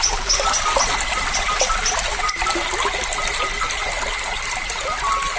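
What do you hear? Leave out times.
Steady rush of running water.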